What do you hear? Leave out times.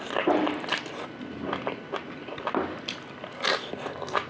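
Close-up mouth sounds of eating beef ribs: irregular wet chewing, smacking and sucking as meat is pulled off the bone with the teeth.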